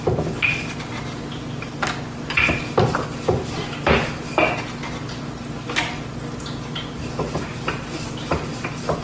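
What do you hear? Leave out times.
Wooden rolling pin working chapati dough on a wooden cutting board: scattered light knocks and taps as the pin is rolled, lifted and set down, over a faint steady hum.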